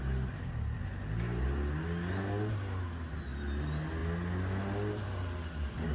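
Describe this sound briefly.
Turbocharged Mitsubishi Lancer's 4G15 MIVEC four-cylinder engine on a baseline dyno pull.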